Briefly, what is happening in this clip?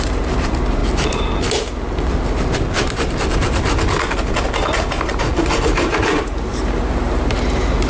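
Steel bench scraper pressed and rocked through a baked gluten-free pizza crust: crisp crust crackling and crunching, with the metal edge scraping against the slate board in several louder strokes.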